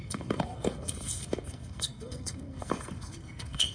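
Tennis rally on a court: sharp racket-on-ball hits with a brief ringing ping, one just after the start and the loudest about three and a half seconds in. Quieter knocks of ball bounces and footsteps fall in between.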